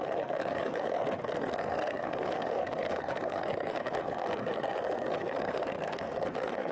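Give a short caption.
Steady rushing noise of wind on the microphone and road-bike tyres rolling on asphalt, heard from a camera mounted on a bicycle moving at about 20 km/h.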